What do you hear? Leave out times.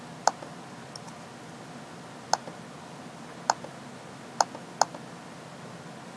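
Five sharp clicks of a computer's pointer button over near silence, spaced unevenly.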